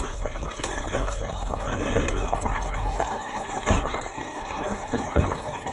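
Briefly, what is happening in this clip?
A meat stew in a stainless steel pot on the stove bubbling at a simmer, with irregular small pops and a few louder ones.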